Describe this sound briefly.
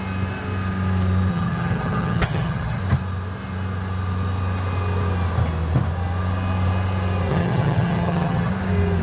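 Bobcat skid steer's diesel engine running hard while it pushes over a dead tree.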